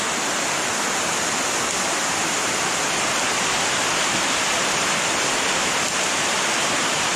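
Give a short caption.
Steady rush of fast-flowing stream water tumbling over rocks toward a forest waterfall, an even, continuous noise.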